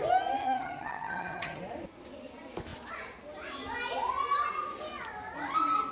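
Children's voices calling and shouting, several overlapping, with a long drawn-out call about four seconds in.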